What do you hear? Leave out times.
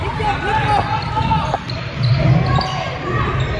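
Basketball bouncing on a hardwood gym floor amid the shouts of players and spectators, all echoing in a large gym.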